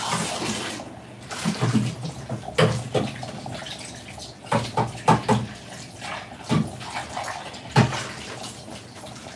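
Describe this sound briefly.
Potatoes boiling hard in a lidded stainless-steel pot: a steady bubbling and hiss of boiling water.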